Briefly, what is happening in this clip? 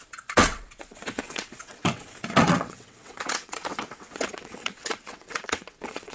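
Polyethylene vapor-barrier sheeting crinkling as it is folded and pressed flat, with sharp hammer-stapler strikes driving staples to hold it.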